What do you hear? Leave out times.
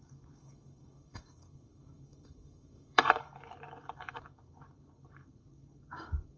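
Close handling sounds of a marshmallow being worked off a wooden skewer and set down on a table. There are a few sharp clicks and a duller knock.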